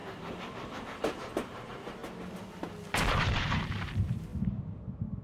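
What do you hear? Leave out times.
Black granules flung into the air with bars and pattering down in scattered clicks and crackles.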